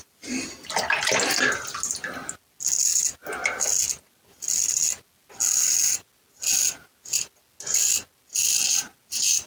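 Adjustable double-edge safety razor (Parker Variant with an Elios stainless blade) scraping through lathered stubble on the cheek, in short rasping strokes about one a second. About half a second in there is a louder, fuller burst of noise.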